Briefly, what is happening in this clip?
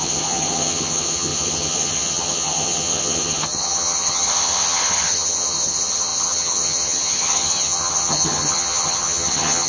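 Steady, high-pitched chorus of insects in the bush, with a few faint soft knocks.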